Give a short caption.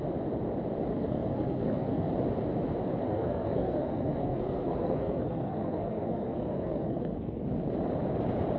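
Wind noise from the airflow of a tandem paraglider in flight, buffeting a selfie-stick camera's microphone: a steady, low rushing rumble with no engine tone.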